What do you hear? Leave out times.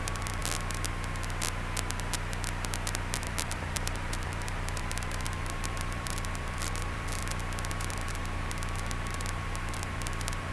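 Steady hiss with frequent crackles of static, a low steady hum and a faint thin tone that drifts slightly in pitch: the noise of a light aircraft's cockpit audio feed.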